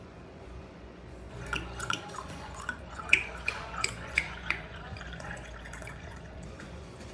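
A quick, irregular run of about a dozen light taps or drip-like ticks over about three seconds, starting a second in, the loudest near the middle, over a faint steady hum.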